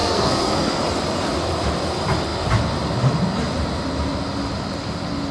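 Modern articulated street tram running away along street track, its rolling noise and a high steady whine fading as it moves off.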